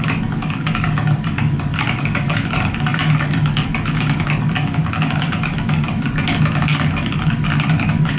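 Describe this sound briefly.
Continuous fast typing on a Thermal 60% hotswap mechanical keyboard with an aluminium plate: a dense, unbroken stream of keystrokes.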